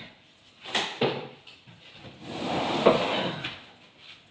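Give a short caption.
Sectional sofa seat units being pushed across a wooden floor.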